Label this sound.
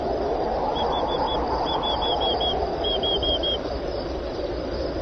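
bird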